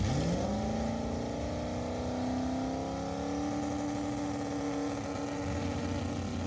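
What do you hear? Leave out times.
Turbocharged 4.6-litre two-valve V8 of a New Edge Mustang GT drag car running with a loud, steady, low rumble.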